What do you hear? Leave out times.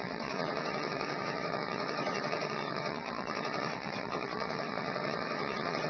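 Bernina sewing machine with a walking foot stitching steadily at a fast, even rate.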